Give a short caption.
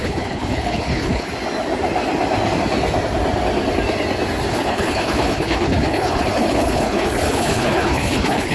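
Freight train rolling past, its wheels clacking steadily over the rail joints with a continuous rumble.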